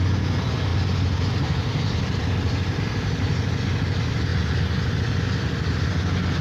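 An engine running steadily, an even low hum with no change in speed.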